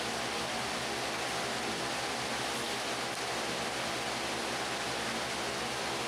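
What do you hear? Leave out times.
Steady hiss with a low hum underneath.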